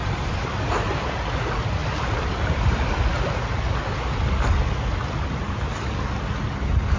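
Small waves lapping and washing in over a shallow sandy shore, a steady watery wash, with a low rumble of wind on the microphone.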